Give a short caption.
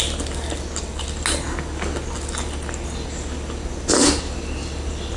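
Close-up eating sounds: chewing grilled chicken and rice, with scattered short, sharp crunches and mouth clicks.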